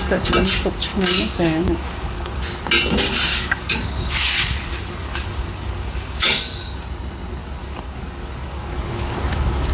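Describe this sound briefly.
Metal spoon stirring in a stainless steel pot of broth, with scattered sharp clinks and scrapes against the pot.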